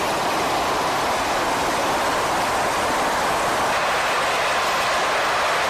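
Steady, even rushing noise of a ship's flight deck, a loud hiss with no distinct engine tone or individual impacts.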